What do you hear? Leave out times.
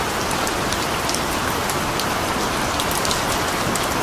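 Steady rain, with scattered individual drops ticking sharply through the even hiss.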